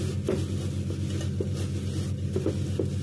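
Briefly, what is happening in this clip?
Kitchen handling sounds: food being stirred and handled in a bowl, with a few light clicks. A steady low hum runs under it.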